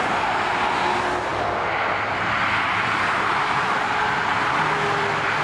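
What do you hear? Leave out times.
Steady roar of motorway traffic, with lorries and cars passing at speed, mostly tyre noise over a low engine drone.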